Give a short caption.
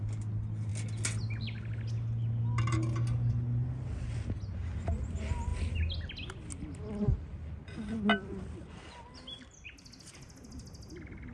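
Outdoor ambience of birds chirping.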